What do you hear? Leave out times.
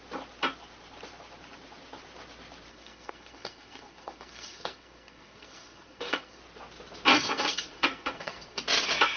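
Pen scratching on notebook paper and a hand rubbing across the page, in scattered short strokes.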